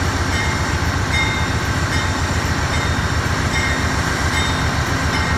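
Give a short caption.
Norfolk Southern diesel freight locomotives working to pull a double-stack train away from a standstill.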